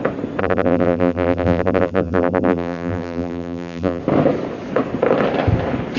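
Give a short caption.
New Year fireworks and firecrackers going off, a dense, irregular run of cracks and bangs, a few of them louder than the rest.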